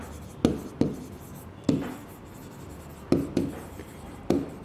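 Pen writing on an interactive whiteboard: a handful of faint, sharp taps and short scrapes at uneven intervals as the pen touches down and forms each letter.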